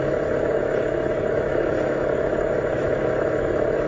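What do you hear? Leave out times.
Steady, unchanging background hum of room noise picked up by the microphone, with no programme sound from the TV while the warning screen is silent.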